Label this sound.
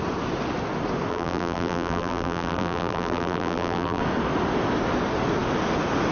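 ocean surf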